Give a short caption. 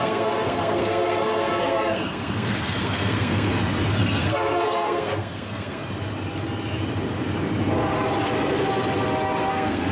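Union Pacific double-stack container train passing at speed.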